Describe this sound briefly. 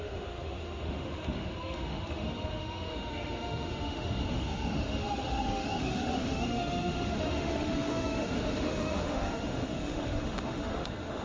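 A London Midland electric multiple unit pulling into the platform and slowing, its rumble growing louder as it passes close, with a whine that falls steadily in pitch as it brakes.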